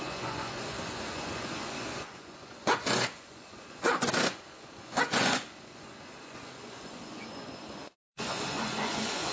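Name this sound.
power screwdriver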